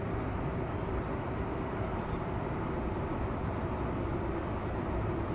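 Steady running noise of an MTR M-Train, heard from inside the passenger car: an even rumble with a faint steady hum through it.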